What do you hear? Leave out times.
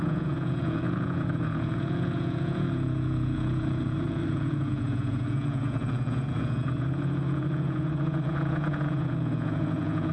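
TBS Discovery quadcopter's electric motors and propellers running in flight, heard from its onboard camera, a whine whose pitch wavers up and down as the throttle changes, with one of the propellers damaged.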